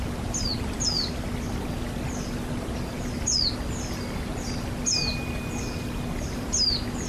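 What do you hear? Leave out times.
Stream rushing over rocks below a small waterfall, a steady rush of water.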